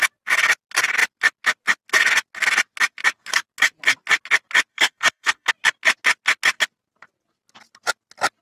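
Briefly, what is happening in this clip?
Small file sharpening the cutting edges of an old auger bit.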